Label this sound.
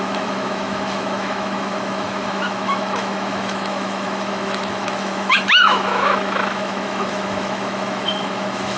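puppy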